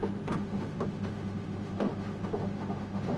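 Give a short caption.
Scattered clicks and knocks of a screwdriver and hands working the screws and plastic back cover of a CRT television.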